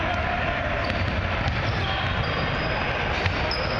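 Basketball bouncing a few times on a hardwood gym floor, each bounce a sharp smack, over the steady din of a busy gym.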